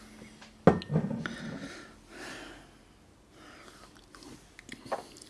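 A glass whisky bottle is set down on a tabletop with a sharp knock about half a second in, followed by breathy snorts through the nose, like a quiet chuckle.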